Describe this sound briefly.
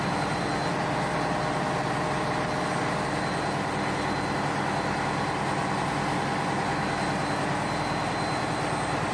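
Steady, loud noise of a ship's engine room, with its diesel engines and machinery running without change.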